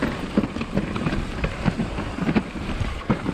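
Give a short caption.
Mountain bike descending a steep, slick dirt trail: tyres skidding and rolling over mud and roots, with the rear wheel largely locked under braking, under constant rattling and knocks from the bike.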